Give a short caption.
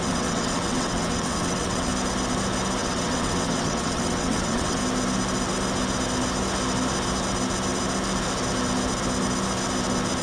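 Steady hiss with a low, constant hum underneath: background noise of a webcam's built-in microphone in a quiet room, with no other sound standing out.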